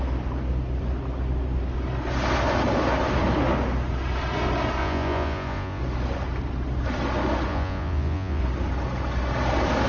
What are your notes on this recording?
sound of the waves, At the beach, Zoom H2n MS+XY +Sptial Audio